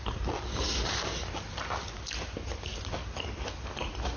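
Close-miked chewing of a Black Forest pie with the mouth closed: small wet clicks and smacks of the mouth. There is a brief swish about a second in.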